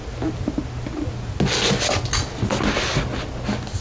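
A few soft knocks and rustles, bunched in the middle, as a hardcover book is set down and slid in beside a row of books, over a faint steady hum.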